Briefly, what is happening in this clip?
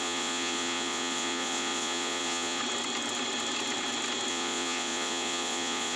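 Mini-lathe running at a steady speed, its motor and gear train giving an even mechanical whir with a high whine, as a 0.5 mm drill bit is fed into a spinning brass workpiece.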